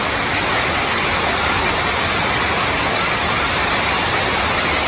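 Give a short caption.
Steady rain falling: an even, unbroken hiss.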